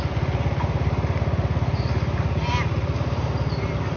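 Diesel dump truck engine idling, a steady low rumble with a fast even throb.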